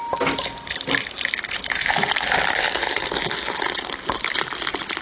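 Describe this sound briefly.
Thick egg-drop soup with tomato being poured from a ladle into a ceramic bowl, splashing and dripping.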